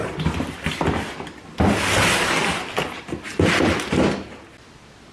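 Cardboard delivery boxes being handled and shifted in a pile: scraping, rustling cardboard and dull thuds, stopping about four seconds in.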